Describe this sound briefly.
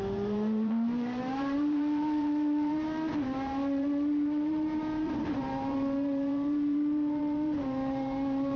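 Toyota AE86 race car's four-cylinder 4A-G engine running hard on track.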